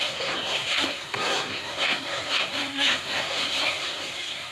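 Metal spatula scraping and stirring a thick spice paste in a kadai, in repeated strokes, over a low sizzle of the paste frying in oil until the oil separates. A sharp knock near the end.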